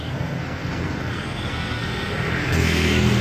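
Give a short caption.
City street traffic.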